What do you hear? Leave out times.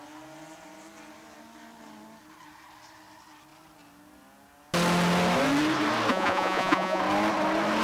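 Drift cars, a Nissan 350Z among them, sliding in tandem: engines revving up and down with tyres skidding and squealing.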